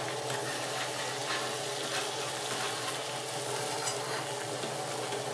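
Beaten egg sizzling faintly in an oiled wok as it sets into a thin omelette sheet, with a few faint light clicks.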